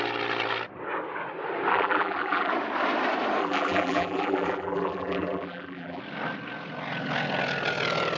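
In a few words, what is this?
propeller aircraft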